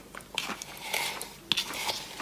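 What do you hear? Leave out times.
Close-miked mouth sounds of eating Ural clay paste from a spoon: biting and chewing with many small sharp clicks, coming in several denser bouts.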